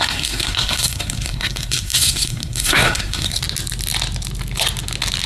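Foil wrapper of a 1997 Bowman Chrome baseball card pack being torn and peeled open by hand: faint tearing and crinkling with many small crackles, and one louder sound about three seconds in that falls in pitch.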